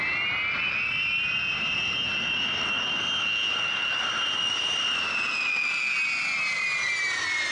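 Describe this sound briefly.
Eight TF33 turbofan engines of a B-52H Stratofortress on landing approach: jet noise with a high whine, growing louder as the bomber comes in low.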